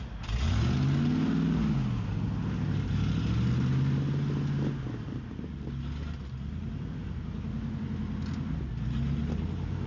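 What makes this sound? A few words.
jeep engine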